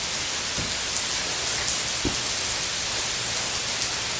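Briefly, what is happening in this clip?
Heavy, continuous rain of a tropical storm falling on a swimming pool and its concrete deck: a steady, even hiss with a few sharper drop ticks.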